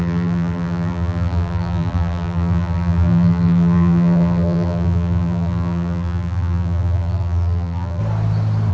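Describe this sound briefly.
Steady low machine hum, swelling and easing a little, from a motor or engine running outdoors.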